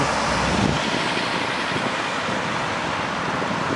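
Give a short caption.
A line of cars passing close by, one after another, on a wet road: tyre hiss and engine noise.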